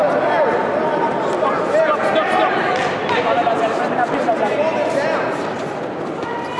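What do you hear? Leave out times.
Coaches and spectators shouting over one another in a large sports hall, many voices overlapping throughout. Occasional sharp thuds of kicks and punches landing cut through.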